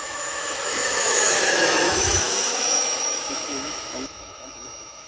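The 80 mm electric ducted fan of an E-Flite F-16 Falcon model jet whines through a flyby. It swells to a peak, drops in pitch as it passes, then fades and falls off sharply near the end.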